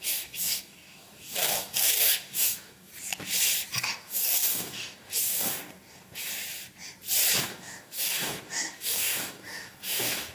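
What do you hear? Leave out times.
A toddler puffing and blowing over and over at birthday candles.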